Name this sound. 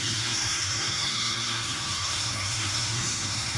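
beard trimmer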